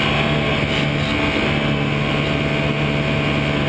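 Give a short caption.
HobbyZone Super Cub DSM model airplane's electric motor and propeller, heard from a camera strapped under the plane with airflow rushing past: a steady drone at one pitch.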